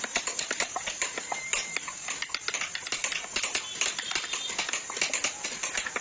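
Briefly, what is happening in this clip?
A wooden mallet taps a small carving chisel into a wooden vase in a quick, continuous run of sharp knocks, cutting a decorative pattern into the wood.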